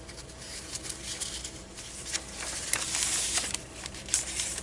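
Paper rustling with small taps as the pages of a handmade junk journal are handled and turned. The loudest rustle comes about three seconds in.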